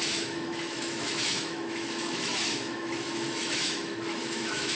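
Wire mesh weaving loom running: a rhythmic swishing stroke about once a second over a steady machine hum.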